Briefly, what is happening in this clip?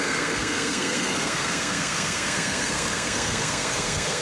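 Steam locomotive running close by at speed: a loud, steady rushing noise of exhaust and running gear.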